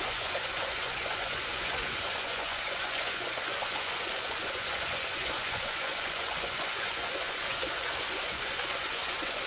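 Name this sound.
electric motor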